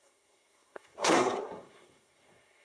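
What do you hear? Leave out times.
Golf driver striking a ball off a tee in an indoor simulator bay.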